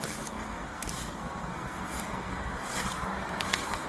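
Steady outdoor background noise with a faint low hum, and several short rustles or clicks from a phone being handled as it pans around.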